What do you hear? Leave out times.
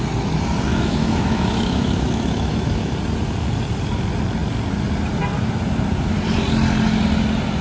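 Busy city street traffic, mostly motorbikes and cars passing steadily.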